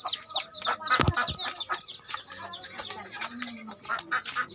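Chickens calling: a quick run of short, high, falling chirps, several a second, with one low thump about a second in.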